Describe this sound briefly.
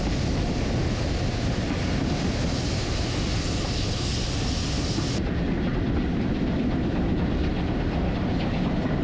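Steam train running, heard from a camera on the locomotive: a steady rumble and clatter of wheels on the rails.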